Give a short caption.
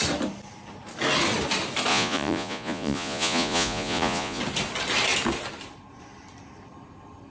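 Cardboard gift box being opened and handled, its lid lifted and slid, with scraping and rustling in several short bursts.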